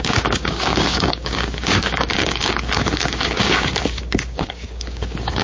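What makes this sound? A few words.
plastic bag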